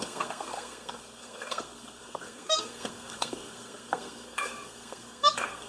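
Light wooden knocks and taps, scattered about once a second, as a capuchin monkey handles and pushes at a small wooden mouse-in-a-box gag toy.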